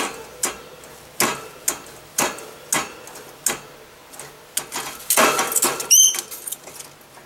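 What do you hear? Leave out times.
Green-cheeked conure shoving and pecking a pinecone across the wire floor grate of its cage: an irregular series of clicks, knocks and rattles.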